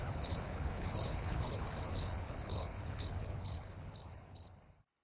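Crickets chirping in the woods at night: a steady high trill with louder chirps about twice a second over a low rumble, fading out about four and a half seconds in.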